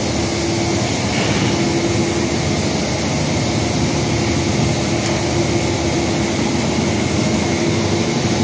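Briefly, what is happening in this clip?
Steady drone of running industrial machinery: a continuous rushing noise with a faint hum, holding an even level.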